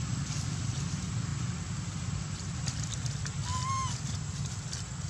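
A single short macaque coo, about half a second long, bending slightly up and then down, a little after halfway. It sounds over a steady low rumble and a few faint rustles.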